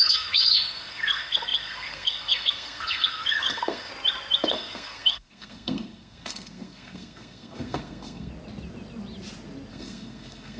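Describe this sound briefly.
Birds chirping and calling: quick sweeping chirps and short repeated trills over a faint steady high tone.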